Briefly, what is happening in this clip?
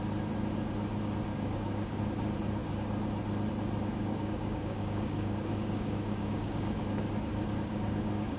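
A short alarm beep at key-on.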